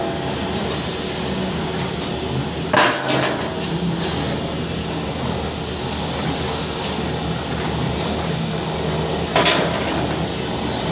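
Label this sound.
drum cutting machine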